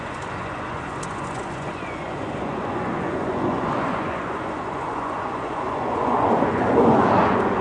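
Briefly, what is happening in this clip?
Renault Ceres tractor's diesel engine running steadily under load while pulling a topper that cuts rushes. Several swells of rushing noise rise and fall over the engine's steady hum.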